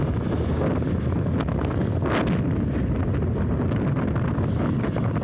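Wind buffeting the microphone of a phone carried on a moving vehicle: a steady, loud low rumble, with a brief louder whoosh about halfway through.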